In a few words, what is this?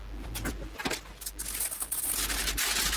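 baking paper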